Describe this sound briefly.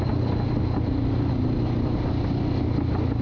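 Honda CB500X's parallel-twin engine running under way on a dirt road, its revs rising and falling several times as the rider works the throttle.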